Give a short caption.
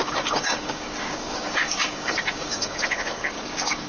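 Close-miked eating sounds.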